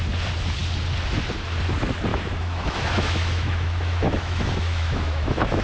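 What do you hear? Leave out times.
Wind buffeting the microphone aboard a powerboat, over a steady low drone, with water washing and slapping against the hull in surges and short splashes.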